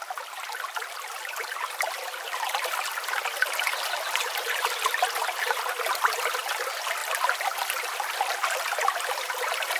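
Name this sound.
water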